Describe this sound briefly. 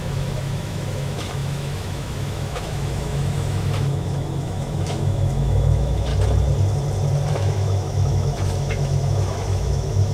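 Film soundtrack of a quiet jungle scene played over home theatre speakers: a steady low rumble with a faint layer of insect and jungle ambience and a few light clicks.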